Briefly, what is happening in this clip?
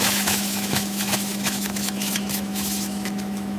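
Handling noise.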